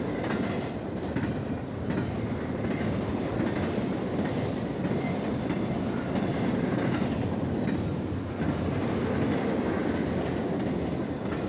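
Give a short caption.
Intermodal freight train cars rolling past: a loud, steady rumble of steel wheels on the rails with irregular clicking as wheels cross rail joints.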